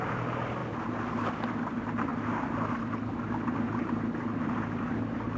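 Motorboat engine running at a steady speed, a low even hum, with wind and water wash hissing over it.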